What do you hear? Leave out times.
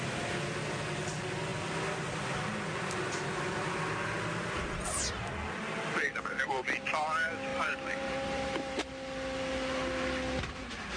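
Onboard audio from a 2007 IndyCar (Honda V8) running steadily.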